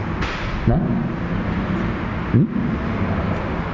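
Steady rushing background noise with a low hum under it, and a short hiss about half a second in. A man briefly murmurs "nah" and "hmm".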